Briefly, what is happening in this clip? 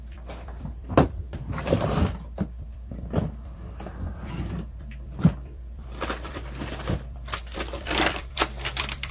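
Makeup items being handled and taken out of clear plastic storage drawers: irregular rustling, crinkling and small plastic knocks, with a drawer being slid shut.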